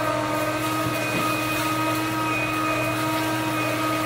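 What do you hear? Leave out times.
Steady mechanical hum made of several fixed tones.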